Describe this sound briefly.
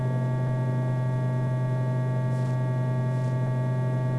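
Steady low electrical hum with a stack of fainter, higher steady tones above it, unchanging throughout, plus a few faint ticks.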